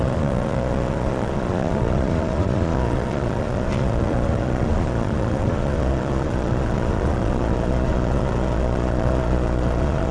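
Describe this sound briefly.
A steady machine hum with a few held tones that does not change.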